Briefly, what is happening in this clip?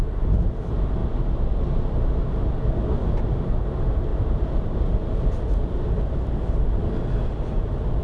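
Steady road rumble, tyre roar and wind noise inside the cabin of a VW e-up! electric car driving at speed. There is no engine note, and the pedestrian warning sound is faded out at this speed.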